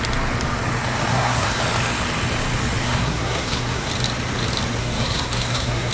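Model steam locomotive running along the track: a steady electric motor hum and wheel-on-rail rumble, with light ticks of the wheels over the rails growing as it approaches.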